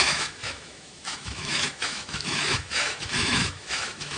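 A blade sawing back and forth through a baseball's tightly wound yarn and its small hard centre ball: repeated rough scraping strokes, about two or three a second, with a short pause about a second in. The core is hard to cut.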